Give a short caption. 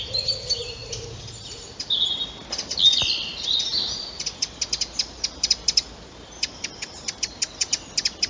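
Woodland songbirds singing, faint.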